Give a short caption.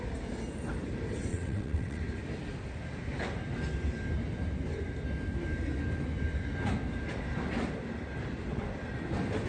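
Aurizon intermodal freight train passing close by: a steady heavy rumble of container wagons with irregular sharp clacks as the wheels cross rail joints, and a thin steady high-pitched wheel squeal through much of it.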